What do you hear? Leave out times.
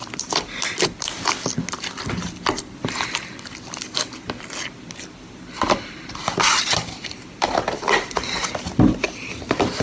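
Glitter slime being poked and squeezed by hand on a table, giving many irregular sharp pops and clicks as air trapped in it bursts.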